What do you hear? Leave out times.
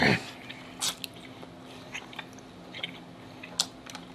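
Close-up mouth sounds of eating butter-sauced shellfish meat.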